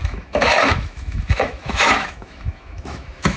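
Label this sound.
snow shovel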